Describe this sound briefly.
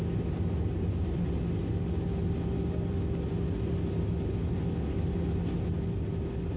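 Steady cabin noise inside an Airbus A320 during its descent to land, heard from a window seat over the wing: the low drone of the engine and airflow, with a few steady humming tones.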